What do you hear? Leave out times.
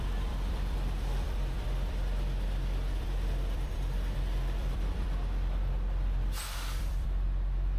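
Semi-truck diesel engine idling steadily, a deep even hum.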